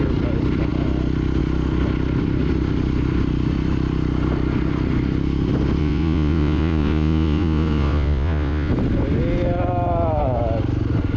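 Motorcycle engine running while riding, with a steady engine note that changes and drops lower about seven and a half seconds in.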